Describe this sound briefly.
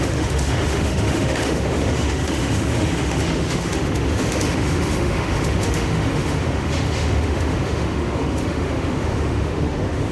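Cabin noise of a city bus on the move: a steady engine and road rumble with rattling from the body.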